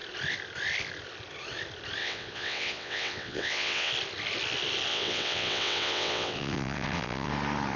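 Paramotor engine revved in short rising bursts while the wing is held overhead, then held at high revs for the takeoff run from about three and a half seconds in. The pitch drops lower about six and a half seconds in.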